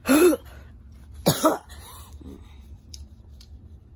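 A puppeteer's voice laughing in short bursts, a couple of loud syllables in the first two seconds and a fainter one after, then only a low steady hum.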